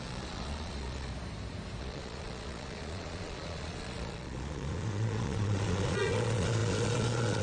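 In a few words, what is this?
bus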